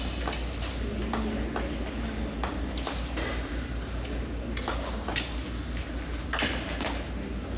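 Table tennis balls making sharp, light clicks as they bounce, about ten of them at irregular intervals, over a low steady hum of the hall.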